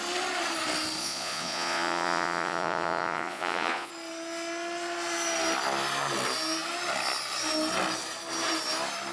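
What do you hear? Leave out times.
Mikado LOGO 700 XXTreme electric RC helicopter flying aerobatics: the whine of its rotor blades and brushless motor runs continuously, its pitch and loudness rising and falling again and again as it manoeuvres.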